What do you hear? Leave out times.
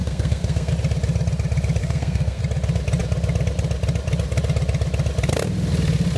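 Harley-Davidson Street Glide's V-twin idling loudly and steadily through Bassani Boom Cans exhaust.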